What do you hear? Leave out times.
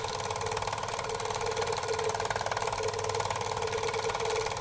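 Film projector running: a steady, rapid mechanical clatter from the film-advance mechanism, over a constant hum.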